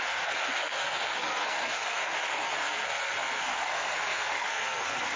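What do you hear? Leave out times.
Shallow river running over a bed of stones and gravel: a steady rush of flowing water.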